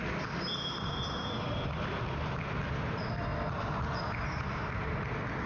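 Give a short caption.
Echoing sports-hall sound during a volleyball match: short high squeaks of sneakers on the court floor, a ball bouncing and scattered player voices.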